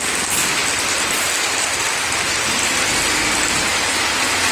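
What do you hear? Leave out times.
Heavy rain falling steadily on the street, with traffic passing through the standing water: buses, cars and motorbikes splashing by on the wet road.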